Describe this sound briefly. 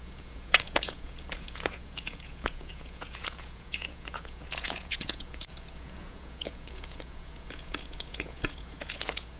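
Close-miked chewing of soft chocolate fondant cake, with many short wet mouth clicks and smacks scattered throughout.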